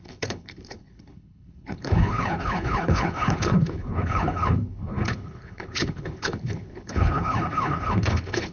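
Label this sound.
car starter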